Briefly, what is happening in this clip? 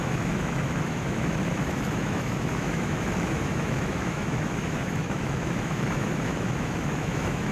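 Steady wind rush on the microphone mixed with the even drone of a motorcycle engine at cruising speed.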